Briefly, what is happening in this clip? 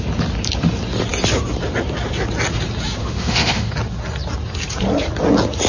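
Car seat belt being handled: the webbing rustles and the metal tongue and buckle give light scattered clicks.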